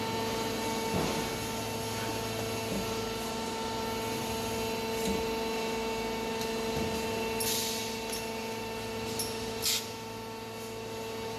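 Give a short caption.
Concrete block off-bearing and cubing machine running: a steady machine hum with a constant tone, broken by several short hisses and a few clanks as the gripper picks up and stacks the blocks.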